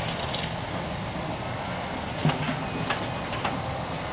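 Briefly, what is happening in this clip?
Liebherr R974B hydraulic excavator's diesel engine running steadily under load as it swings and digs, with dump trucks idling alongside.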